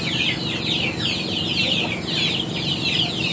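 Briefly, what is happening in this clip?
Chickens calling without a break, many short high calls overlapping, over a steady low hum.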